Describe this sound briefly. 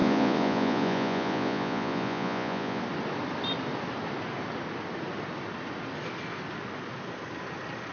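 Diesel-hauled freight train passing close by.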